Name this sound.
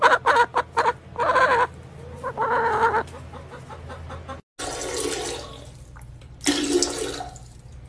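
chicken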